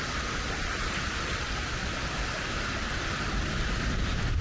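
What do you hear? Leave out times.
Rainwater running in a sheet across a paved street, a steady rushing wash.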